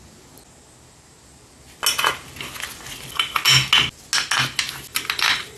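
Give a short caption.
Metal clinking as steel bolts are handled and set into the finned aluminium cover of a BMW E46 rear differential.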